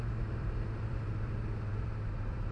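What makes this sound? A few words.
motorcycle engine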